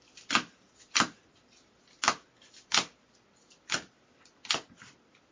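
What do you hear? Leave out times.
Rigid plastic trading-card holders clicking against one another as a stack is flipped through one card at a time.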